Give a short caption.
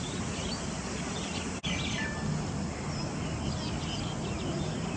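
Small birds chirping in short scattered notes over the steady hiss of a shallow stream.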